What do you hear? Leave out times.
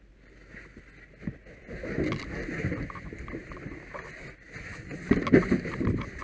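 A firefighter in turnout gear moving.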